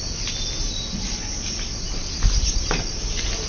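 Steady high-pitched insect drone, crickets or a similar chorus, with a few faint clicks and scuffs while two dogs play-wrestle.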